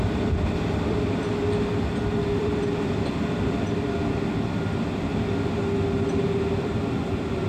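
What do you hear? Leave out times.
Interior running noise of a Nagoya Municipal Subway 6000-series train, unrenovated car 6720: wheel and track rumble with the whine of its original Toshiba GTO-VVVF inverter and traction motors.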